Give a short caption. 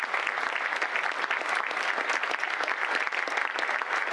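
Audience applauding.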